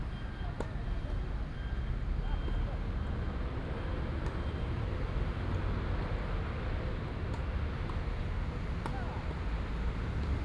東英公園網球場, East Dist., Taichung City - Next to the tennis court
Next to the tennis court, Traffic sound, Binaural recordings, Sony PCM D100+ Soundman OKM II
Taichung City, Taiwan, 1 November 2017